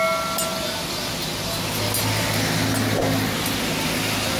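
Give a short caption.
Hand hammer striking a sickle blade on a steel anvil block: a couple of light taps.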